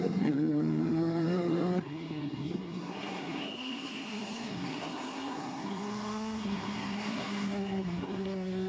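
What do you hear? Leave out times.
Mitsubishi Lancer Evo's turbocharged four-cylinder engine at racing revs on a hill-climb course, its pitch repeatedly rising under acceleration and dropping at each gear change and for each bend.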